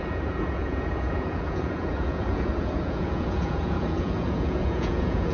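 Freight train of tank wagons rolling past behind a Siemens Vectron electric locomotive: a steady low rumble of wheels on rails that grows slightly louder, with a few faint clicks.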